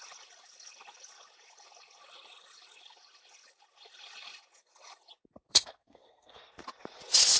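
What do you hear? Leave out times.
A 3/8-inch two-flute end mill cuts a keyway into a metal tractor flywheel hub on a milling machine.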